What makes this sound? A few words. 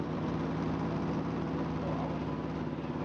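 diesel engine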